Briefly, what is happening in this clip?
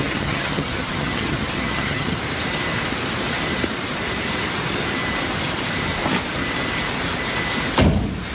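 Steady, even rushing noise, like rain.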